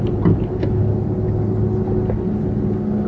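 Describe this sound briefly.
Fishing reel whining as its spool spins out on a cast.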